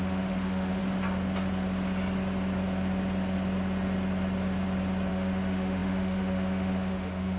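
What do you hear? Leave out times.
Bobcat S650 skid-steer loader's diesel engine running steadily at a constant speed, without revving, heard from inside the cab.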